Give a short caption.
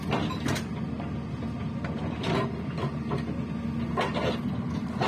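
Hyundai excavator's diesel engine running steadily.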